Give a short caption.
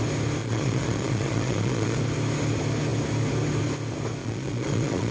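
Speedboat engine running steadily while the boat is underway, with wind buffeting the microphone over the drone.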